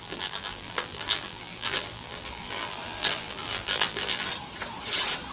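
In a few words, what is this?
camera handling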